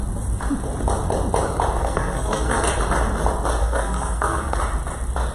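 An irregular run of sharp taps, about three a second, thickening about half a second in and stopping shortly before the end, over a steady low hum.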